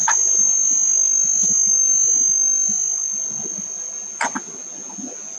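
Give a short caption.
Scattered sharp clicks over low rustling, with a steady faint high-pitched whine.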